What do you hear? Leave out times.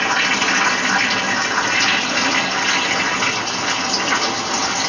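Gentle tap water running steadily into a closed 35 mm film developing tank in the sink, filling it for the wash after the fixer.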